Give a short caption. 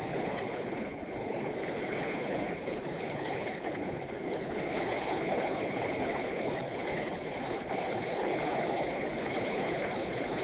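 Steady, loud rushing wind noise on a phone microphone muffled inside a life-jacket pocket, with water moving under a wingfoil board in strong wind.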